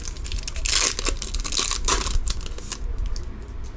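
Foil wrapper of a Bowman Draft trading-card pack being torn open by hand: a crinkly tearing with two louder rips about one and two seconds in. After about three seconds the crackling dies down to a few faint rustles as the cards are slid out.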